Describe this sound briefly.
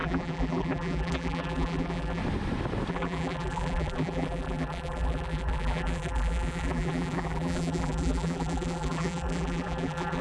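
Wind buffeting the microphone of a camera on a road bike at racing speed, loud and steady, with a faint steady hum underneath.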